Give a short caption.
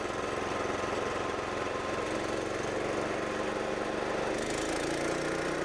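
The Victory MDWC1500 wood chipper/shredder's 13.5 HP gas engine runs steadily as it warms up after a cold start, with the choke eased off.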